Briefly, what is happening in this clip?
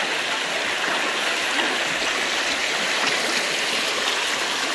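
Fast, muddy hill stream rushing over a shallow rocky bed: a steady rush of water.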